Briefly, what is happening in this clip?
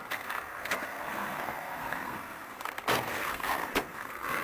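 Rustling, clicks and a few heavy thumps of someone climbing into the driver's seat of a Fiat 124 Spider with a camera in hand, before the engine is started.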